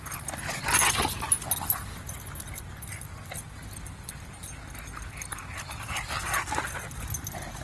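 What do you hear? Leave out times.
Boxer dogs playing, giving two short bouts of dog vocalisation.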